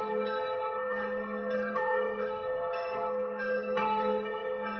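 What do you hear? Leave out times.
Two bronze church bells swung by electric linear drives and ringing together: a large bell of about 550 kg and a small 30 kg bell. Their clapper strikes come closely one after another over a sustained, humming ring.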